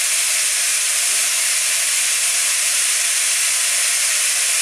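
Diced pork and onions frying in oil in a pot, giving a steady, high sizzle.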